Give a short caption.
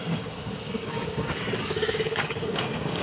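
Motor vehicle engines running steadily, with a few short knocks.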